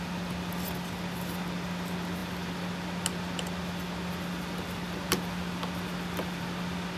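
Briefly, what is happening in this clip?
A steady low hum.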